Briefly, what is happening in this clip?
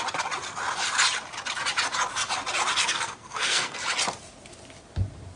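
Sheets of patterned paper and cardstock rubbing and rustling in irregular bursts as they are handled, slid and pressed down, with a few small taps.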